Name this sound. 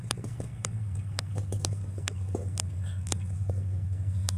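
car engine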